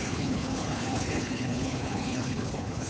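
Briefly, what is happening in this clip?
Florida East Coast Railway freight cars rolling steadily past at close range, with the rumble of wheels on rail and squealing wheels. Over it, the grade crossing's Safetran and Western-Cullen bells ring in a regular beat.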